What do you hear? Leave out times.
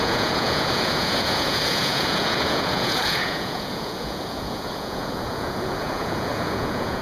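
Ocean surf breaking in the shallows, whitewater rushing in close around the microphone.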